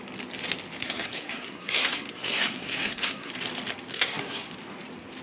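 Clear plastic bag crinkling and rustling as a laptop is handled and slid out of it, a run of irregular crinkles loudest around the middle that settles down near the end.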